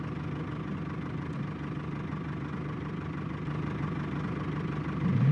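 A motor running steadily with an engine-like idling hum. About five seconds in it rises in pitch and gets louder, as if revving up.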